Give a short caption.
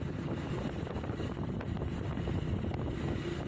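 A vehicle on the move, its engine running under a steady rush of wind on the microphone.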